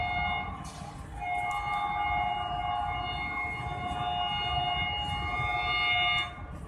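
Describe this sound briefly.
HGMU-30 diesel locomotive sounding its multi-tone horn in four blasts.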